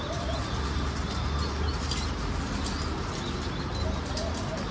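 Pigeons cooing, twice: once near the start and once near the end, over a steady low rumble and scattered faint clicks.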